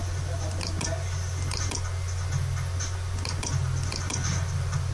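Computer mouse clicking: a string of sharp single clicks and quick double clicks over a steady low hum.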